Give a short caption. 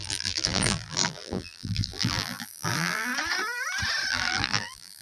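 Rustling and knocking from a handheld phone being carried about.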